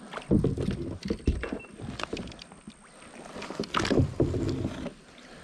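Kayak being paddled: the paddle splashes in the water and knocks against the kayak's hull, with the loudest knocks about half a second in and again about four seconds in.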